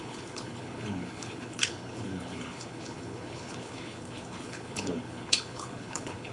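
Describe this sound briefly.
A person chewing and biting barbecue pork ribs held in the hands, close to the microphone. The sound is a run of short, irregular mouth clicks and smacks.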